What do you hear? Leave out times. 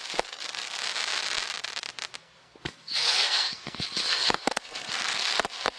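Daytime fireworks bursting overhead: a dense, rapid barrage of bangs and crackling.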